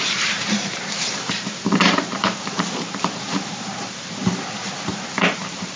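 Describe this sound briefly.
Hands handling a stack of 1991-92 Upper Deck basketball cards: soft rustling and sliding of card stock with scattered sharp taps.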